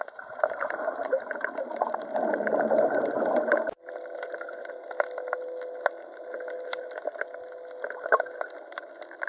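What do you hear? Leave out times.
Muffled underwater sound through a waterproof camera housing: water sloshing and gurgling with scattered sharp clicks.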